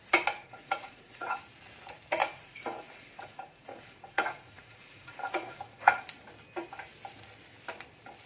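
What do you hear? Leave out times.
Wooden spatula stirring roasted green chillies and garlic cloves in a non-stick frying pan: irregular scraping knocks against the pan over a light sizzle.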